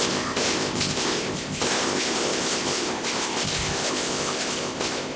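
Aerial fireworks display: shell bursts and crackle following one another so fast that the bangs run together almost without a break, very loud.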